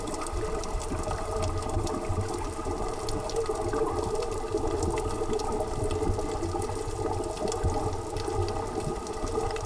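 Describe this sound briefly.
Underwater sound: a steady rushing of water with a constant mechanical drone of several held tones underneath.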